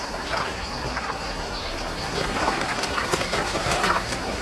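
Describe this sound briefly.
Ocean surf: small waves breaking and washing in, a steady wash with many short splashes through it.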